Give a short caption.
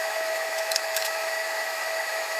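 Cumin seeds heating in oil in a frying pan, under a steady fan-like hiss with a constant whine.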